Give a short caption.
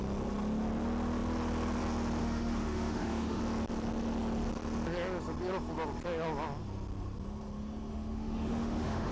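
Can-Am Renegade 800R XXC ATV's V-twin engine running loud under way, its pitch rising and falling several times as the throttle comes on and off over the trail.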